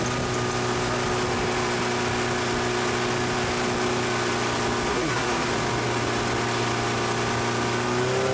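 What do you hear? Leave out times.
Motorboat engine running steadily at speed while towing a tube, with water rushing in its wake.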